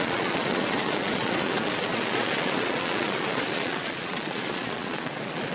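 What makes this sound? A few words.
firecrackers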